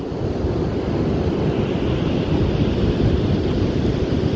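Surf washing steadily on a sand beach, with wind rumbling on the microphone; it grows a little louder about a second in.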